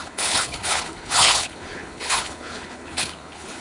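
Fingers raking small gravel stones across a six-millimetre wire mesh screen, giving several short, faint scratchy rattles at irregular intervals as the coarse fraction left after classifying is searched for gold.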